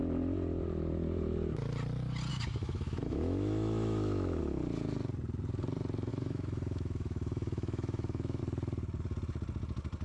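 Dirt bike engine running while ridden. It revs up and back down once about three and a half seconds in, then runs lower and more slowly with a pulsing beat.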